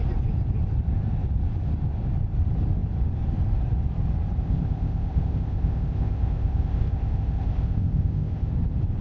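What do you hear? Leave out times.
Steady low rumble of a slowly moving vehicle, with wind noise on the microphone, unchanging throughout.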